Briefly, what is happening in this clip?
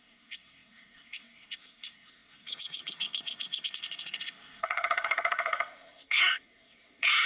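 Black woodpecker calling: scattered single sharp call notes.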